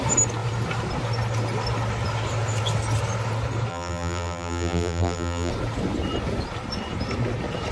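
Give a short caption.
Heavy diesel earthmoving machinery running, a bulldozer or dump truck.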